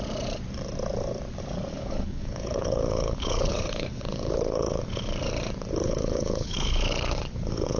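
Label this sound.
cat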